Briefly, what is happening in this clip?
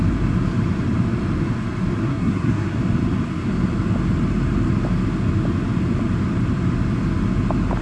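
Wind buffeting the phone's microphone: a steady, fluttering low rumble, with a few faint clicks.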